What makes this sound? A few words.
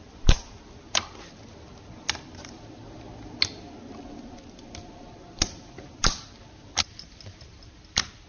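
slime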